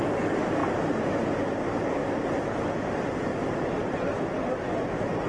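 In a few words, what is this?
diesel locomotive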